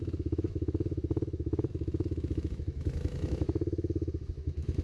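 Honda ATC three-wheeler's single-cylinder engine putting along at low speed, a steady, evenly pulsing note, with light clattering over rough ground.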